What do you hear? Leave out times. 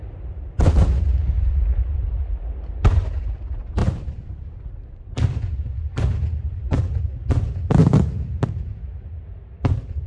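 Daytime aerial fireworks.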